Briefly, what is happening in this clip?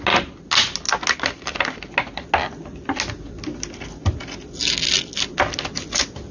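A thin clear plastic bag being handled and pulled open.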